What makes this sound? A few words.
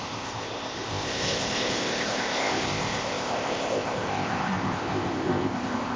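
crossing bell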